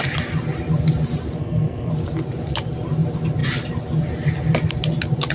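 Scratchy rustling and scattered clicks of a plush toy being handled and rubbed close to the recording phone, over a steady low hum. The sharpest clicks come just after the start and about four and a half seconds in.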